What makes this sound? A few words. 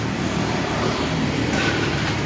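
traffic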